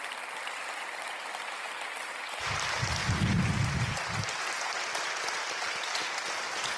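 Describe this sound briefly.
An audience applauding steadily.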